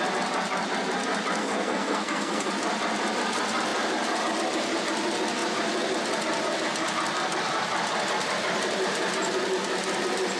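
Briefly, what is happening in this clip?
O-gauge three-rail model freight train rolling past, a steady noise of metal wheels running on the rails.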